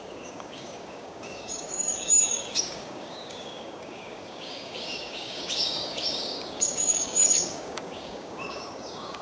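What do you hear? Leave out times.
Japanese tits calling.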